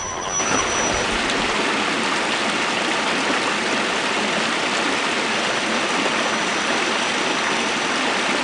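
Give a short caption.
Small forest stream rushing over rocks, a steady rushing noise.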